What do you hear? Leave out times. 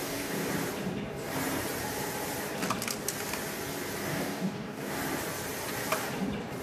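Wide-format eco-solvent printer running.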